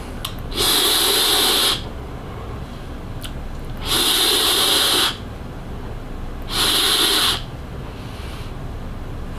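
A person taking a drag on a Horizon Tech Arctic Turbo sub-ohm vape tank, with its fan removed, and breathing the vapour out: three airy rushes of breath, each about a second long, a few seconds apart.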